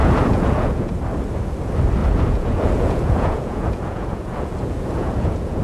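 A low, rumbling whoosh of wind that rises and falls a little.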